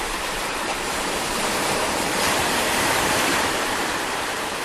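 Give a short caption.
Surf washing onto a shallow sandy beach, the sound of the waves swelling and easing several times.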